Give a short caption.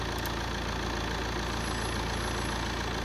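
Saab 9-3 petrol engine idling steadily under the open bonnet.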